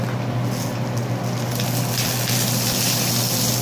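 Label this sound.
pouring rice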